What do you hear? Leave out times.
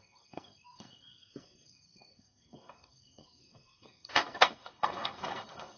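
Insects, such as crickets or cicadas, trilling steadily at a high pitch.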